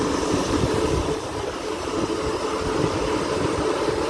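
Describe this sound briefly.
A train running past, a continuous mechanical running sound with steady tones.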